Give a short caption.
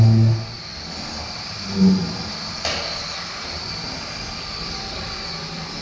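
Antweight combat robots fighting.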